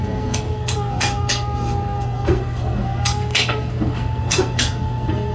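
Brent electric potter's wheel running with a steady hum and faint whine, under irregular sharp wet clicks and slaps of hands working slippery clay on the spinning wheel head.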